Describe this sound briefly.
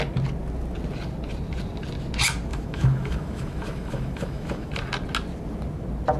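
Scattered small metallic clicks and knocks as parts of an Eternal Attacker FX-3 12-gauge shotgun are handled while the bushing that holds the barrel is taken off.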